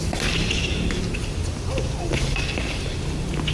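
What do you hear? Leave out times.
Tennis ball struck by racquets and bouncing on a hardcourt during a rally.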